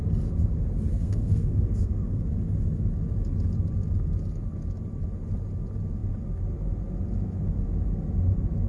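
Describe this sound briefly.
Car driving, heard from inside the cabin.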